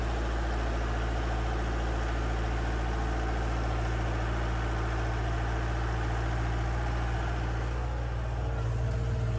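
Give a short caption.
Jeep engine running steadily as it drives along a narrow lane, a continuous low drone heard from on board.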